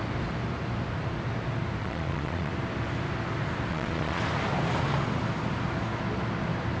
Ramat Gan, Israel - Main street 7pm
23 March, 19:00